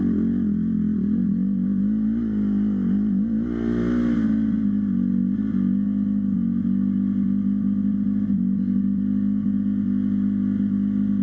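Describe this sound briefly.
Off-road dirt bike engine running continuously under throttle, its pitch wavering up and down as the revs change.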